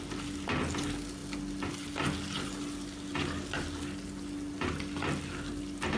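Wooden spatula stirring prawn masala with freshly added yogurt in a clay pot over low heat: a steady sizzle of frying, broken by irregular scraping strokes of the spatula against the pot about once a second.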